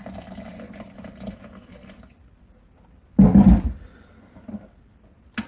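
Hot water poured from a stainless steel vacuum flask into a porcelain gaiwan over the tea leaves, a faint steady pour lasting a couple of seconds. After a pause comes one loud thump as the flask is set down, and near the end light clicks as the porcelain lid goes onto the gaiwan.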